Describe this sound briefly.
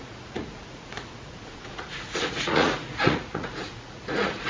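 A tri-suit being pulled on and adjusted.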